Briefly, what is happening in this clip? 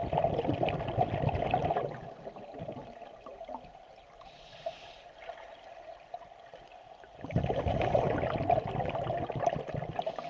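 Scuba diver's regulator breathing underwater.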